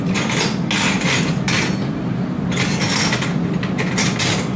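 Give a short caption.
Small stainless steel toy pots, cups and lids clinking and clattering as they are picked up and set down.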